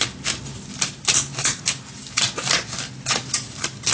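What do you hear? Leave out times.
A deck of tarot cards being shuffled by hand.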